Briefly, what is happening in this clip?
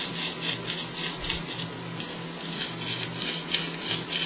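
Fingers rolling a joint: the rolling paper and its filling rustle and crinkle in quick, irregular little scratches, over a steady electrical hum.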